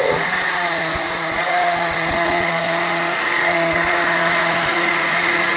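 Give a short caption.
Electric countertop blender running and mixing a thick, creamy liquid, switched on and off several times.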